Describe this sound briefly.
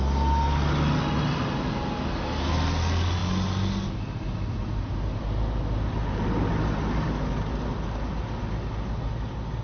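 Farm tractor engines running as several tractors drive along a lane one after another. The engine note swells and shifts in pitch as each one comes close.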